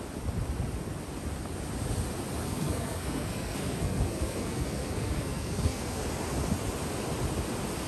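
Rough sea surf breaking and washing in white foam against a stone seawall, with wind buffeting the microphone in uneven low gusts.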